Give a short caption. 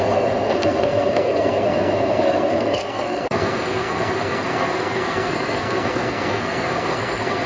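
Electric countertop blender running steadily, its blades chopping apple chunks and corn kernels in water into a pulp.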